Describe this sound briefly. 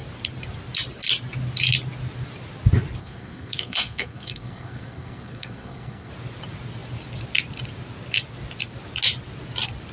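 Light, scattered clicks and ticks of small plastic Lego pieces being handled, irregular and unevenly spaced.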